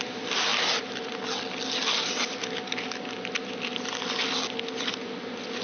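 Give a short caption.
Sandpaper rubbed by hand over a workpiece in quick, irregular scraping strokes, over a steady low hum.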